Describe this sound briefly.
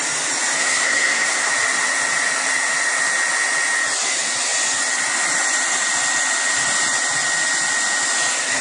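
A hair dryer running steadily throughout: an even, loud rush of air with a constant high whine.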